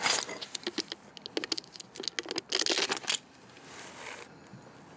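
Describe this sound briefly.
Hands handling oil-change parts.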